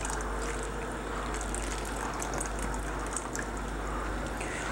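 Cornflour slurry poured from a cup into a pot of hot chicken stock, a steady sound of pouring liquid.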